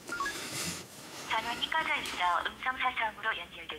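Mobile phone call audio through the earpiece: a few faint beeps early on, then from about a second and a half in a thin, telephone-quality stream with the rhythm of speech as the call is placed.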